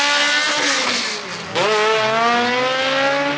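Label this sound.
race car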